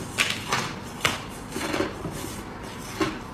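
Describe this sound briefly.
Mouthfuls of crushed ice being crunched and chewed close to the microphone.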